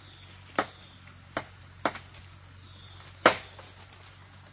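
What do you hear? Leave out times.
Insects droning steadily at two high pitches.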